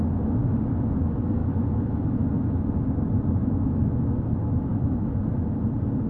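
Steady low rumble of a car driving along a main road, the even mix of tyre and engine noise, with no sudden sounds.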